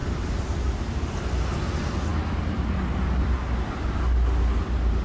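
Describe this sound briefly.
Steady background road traffic.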